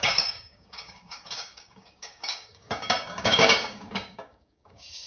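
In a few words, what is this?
dishes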